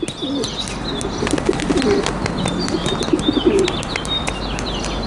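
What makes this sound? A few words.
pigeon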